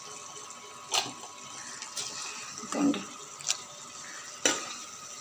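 A steel spoon scooping thick curry from a pot into a steel bowl: a handful of soft clinks and scrapes of the spoon on metal, about one a second, over a faint steady hiss.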